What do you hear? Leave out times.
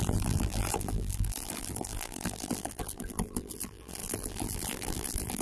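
Domestic pigeons cooing.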